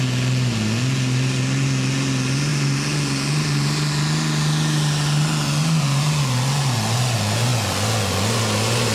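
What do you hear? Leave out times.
John Deere Super Farm pulling tractor's diesel engine running at full throttle under the load of the pulling sled, over a strong high hiss.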